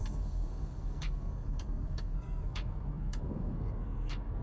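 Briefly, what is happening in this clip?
Audi A4 Avant 40 TDI on the move: a loud, low rumble of road and wind noise with scattered sharp ticks.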